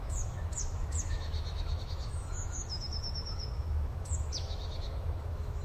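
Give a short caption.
Songbirds singing: high, sharp downward-sweeping chirps and short trills.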